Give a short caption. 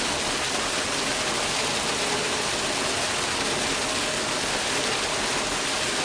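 Small artificial waterfall: a thin stream of water falling into a pool, splashing steadily on the water surface.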